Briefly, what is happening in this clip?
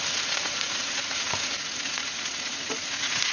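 Diced celery, onion and carrot sizzling steadily in hot oil in a cast iron pan, with a wooden spatula scraping through them now and then. The strong sizzle is the sign of a very hot pan.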